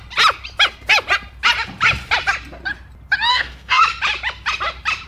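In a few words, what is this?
dhole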